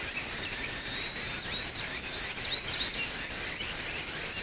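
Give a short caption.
Summer countryside ambience.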